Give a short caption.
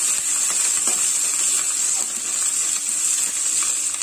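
Grated ginger and chopped green chillies sizzling and crackling in hot oil with tempered spices in a kadhai.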